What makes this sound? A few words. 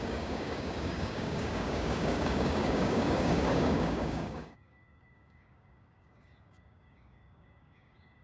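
train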